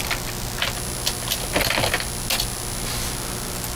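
Computer keyboard key presses: a few faint, scattered clicks, the loudest about two and a half seconds in, as code is copied and pasted.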